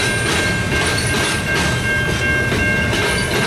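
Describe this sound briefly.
Freight train of gondolas, flatcars and coil cars rolling past, wheels clacking steadily over rail joints and crossing frogs. A steady high ringing tone sits over the rolling noise.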